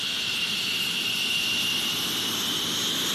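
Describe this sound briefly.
F-15 Eagle's twin jet engines running at low taxi power during landing rollout and taxiing: a steady high-pitched whine over a rushing noise.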